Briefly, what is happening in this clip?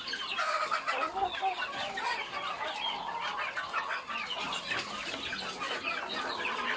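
A flock of chickens clucking and calling over one another in a dense, continuous chorus.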